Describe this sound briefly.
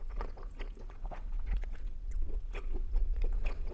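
Close-miked chewing of spaghetti with sausages and melted cheese: irregular wet mouth noises and many small clicks, over a steady low hum.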